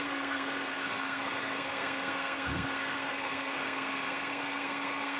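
High-speed countertop blender running steadily on a potato-and-carrot cheese sauce, its motor holding one even pitch. A brief low thump comes about halfway through.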